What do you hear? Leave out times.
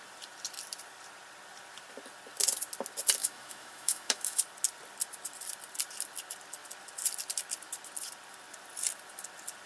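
Chef's knife cutting bell peppers on a paper-towel-covered cutting board: scattered sharp taps and crisp snaps, in short clusters, with rustling as the peppers are seeded by hand and an onion's dry skin is peeled off.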